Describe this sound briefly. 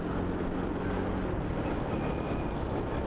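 Honda Biz's small single-cylinder four-stroke engine running under way, mixed with steady wind rushing over the microphone.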